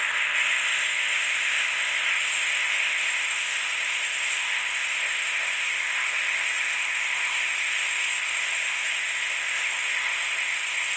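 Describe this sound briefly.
Steady, loud din of running ship's engine-room machinery, a constant hiss-like roar with a thin high whine held throughout.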